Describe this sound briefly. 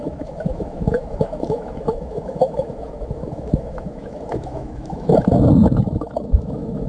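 Muffled underwater sound picked up by a camera below the surface: a low, dull wash of water movement.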